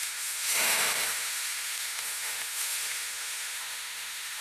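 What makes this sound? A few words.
sizzling food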